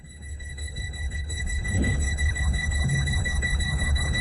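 Voltage tester beeping rapidly in a high, steady-pitched tone, getting louder over the first few seconds. It is sensing live voltage on the baseboard heater circuit, whose breaker is still on.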